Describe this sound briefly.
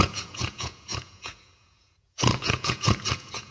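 A cassette tape being handled and loaded into a small black plastic handheld cassette player.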